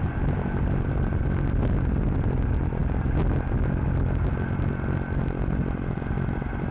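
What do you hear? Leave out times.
Norton Commando's parallel-twin engine running at a steady cruise while riding, heard from an onboard camera with a dense low rumble of wind and road noise. The engine note holds fairly even, without sharp revs.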